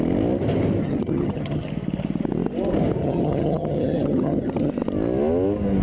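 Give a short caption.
Motorcycle engine heard close up from a handlebar-mounted camera, repeatedly revving up and dropping back as the rider opens and closes the throttle.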